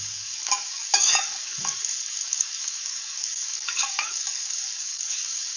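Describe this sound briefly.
Saag paratha sizzling as it shallow-fries on a hot iron tawa, with scrapes and taps as it is pressed and turned.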